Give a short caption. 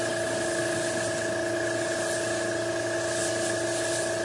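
Compressed-air spray gun hissing as wood finish is sprayed onto a panel, over a steady machine hum with several held tones.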